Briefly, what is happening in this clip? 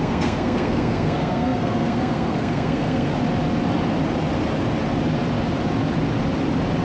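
Dieffenbacher multi-opening hydraulic water press for OSB and its chain-driven loading cage working as strand mats are loaded and the press closes.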